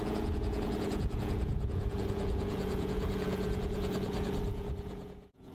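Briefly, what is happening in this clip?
Robinson R44 helicopter running steadily, with its rotors turning and its six-cylinder Lycoming piston engine going, as it hovers and sets down.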